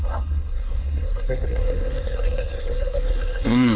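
A low steady rumble with a held tone, the kind of drone laid under a tense film scene, and a short pitched sound that rises and falls near the end.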